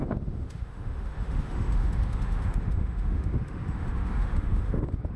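Wind buffeting the microphone of a camera mounted on a moving bicycle, over a steady low rumble from the ride on pavement. A few short knocks and rattles come from the bike, near the start and again about five seconds in.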